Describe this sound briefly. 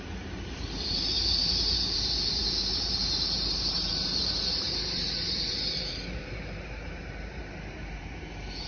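Great Western Railway Hitachi Intercity Express Train moving slowly through the station with a low rumble, and a high-pitched wheel squeal that swells and fades several times.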